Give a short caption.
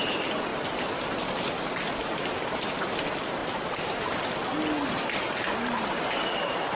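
A steady patter of water with fine drips and splashes.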